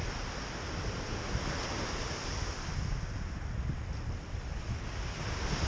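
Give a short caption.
Small waves breaking and washing up a pebble beach.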